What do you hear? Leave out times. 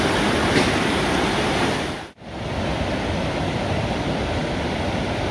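Rushing water of a rocky mountain brook tumbling over granite ledges and boulders, a steady roar.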